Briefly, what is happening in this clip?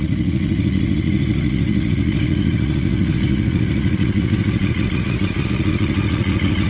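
A 2010 Yamaha R1's crossplane inline-four idling steadily through an Akrapovic titanium exhaust, with its uneven big-bang beat.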